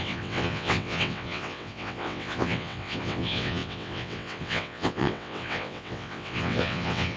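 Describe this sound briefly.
A bicycle rattling and clicking as it rides over a rough, stony dirt track, its tyres crunching on the gravel. The clatter is uneven.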